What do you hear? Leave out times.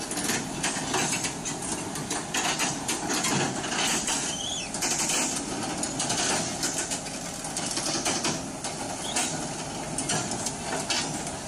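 Komatsu hydraulic excavator's diesel engine running steadily while its steel crawler tracks clank and knock over and off the flatbed truck deck, with repeated sharp metal impacts through most of the stretch.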